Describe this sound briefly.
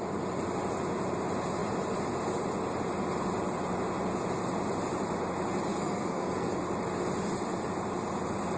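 Steady, unbroken rushing noise from a burning propane tank fire prop and the hose streams being played onto it.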